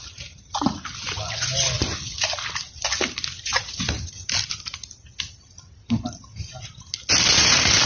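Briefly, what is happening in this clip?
Small open fire of dry twigs crackling and popping.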